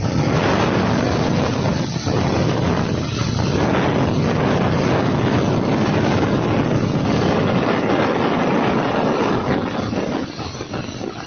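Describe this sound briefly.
Plasma cutter cutting carbon steel plate.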